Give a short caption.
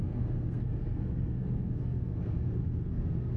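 Steady cabin noise inside a Boeing 787-10 climbing after takeoff: a low rumble of its Rolls-Royce Trent 1000 engines at climb thrust and the airflow over the fuselage, with a steady low hum underneath.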